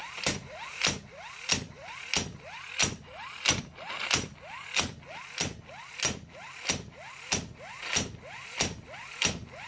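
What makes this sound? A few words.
impact wrench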